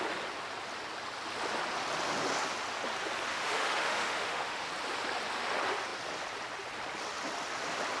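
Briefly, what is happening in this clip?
Ocean surf: waves breaking.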